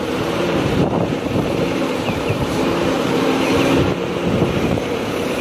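KATO hydraulic excavator's diesel engine running under working load as the boom swings and the bucket digs and dumps mud, heard close from beside the open cab. The engine and hydraulic note rises and falls as the controls are worked.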